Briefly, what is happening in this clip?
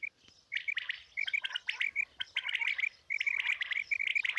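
Common quail (batair) calling in rapid chirping runs.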